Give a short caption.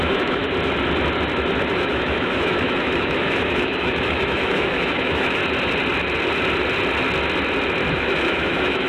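Freight train of covered coal wagons passing close by behind SNCB class 13 electric locomotives: a loud, steady rolling noise of wheels on rail.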